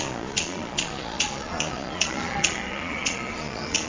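Sharp, short ticks about two a second, slightly uneven in spacing, over a steady low hum.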